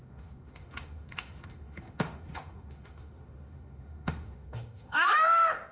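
Scattered light plastic clicks and taps as a slim LED wafer light is pressed up into its hole in a wood plank ceiling, over a low steady hum. Near the end a person gives a short, loud exclamation, the loudest sound here.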